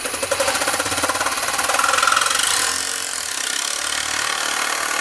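Reciprocating saw running at speed and cutting through 2-inch PVC pipe, a fast, steady buzz of blade strokes.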